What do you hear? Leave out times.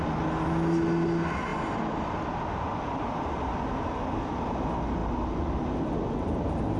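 BMW F80 M3's twin-turbo inline-six with an M Performance titanium exhaust, driven along a winding road.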